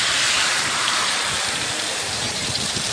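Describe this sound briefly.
Heavy monsoon-type downpour.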